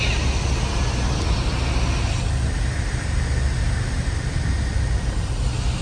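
Steady low rumble of background vehicle noise, with no distinct events.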